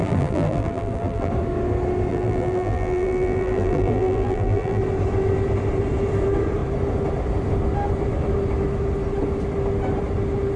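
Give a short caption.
Sotetsu 9000 series electric train with Hitachi IGBT-VVVF traction control, heard from inside the car.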